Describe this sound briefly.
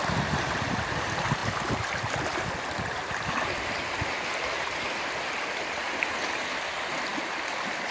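Small sea waves washing steadily among boulders and onto a stony beach.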